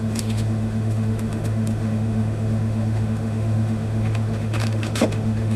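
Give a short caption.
A steady low hum, with a few light clicks and taps as a small metal rudder bracket is handled and fitted against the plastic hull of a model boat.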